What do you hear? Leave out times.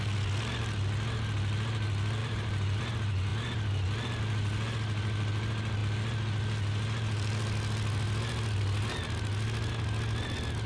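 Supercharged drag-racing engine idling, very loud and steady with a slightly uneven low beat, heard close up from its hood, with a thin steady whine above it.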